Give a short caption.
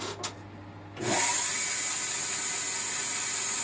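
Holzmann BBS 550smart band sawmill: a few knocks and clicks.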